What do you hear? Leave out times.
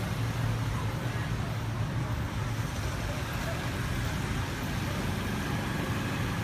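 Tuk-tuk's motorbike engine running steadily under a passenger riding through street traffic.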